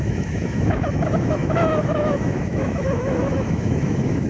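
Motorcycle riding noise: the engine and wind rumbling on the microphone. From about a second in to past the middle, a wavering pitched call is heard over it.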